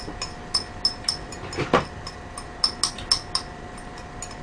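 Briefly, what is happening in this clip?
Handling noise at a table: a quick run of small clicks and clinks as a plastic ice cooler is opened and something is taken out and handled.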